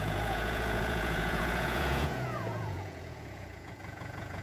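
Kubota L1-285 tractor's diesel engine running hard under a heavy load of logs. About two seconds in, it is throttled back with a falling whine and settles to a quieter, even, rapid clatter.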